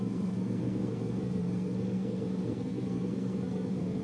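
Boat engine running steadily at low speed: an even, low drone that holds level throughout.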